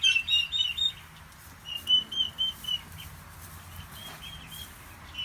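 Young poultry (turkey poults and silkie chicks) peeping: short high chirps in quick runs of about five, repeating several times.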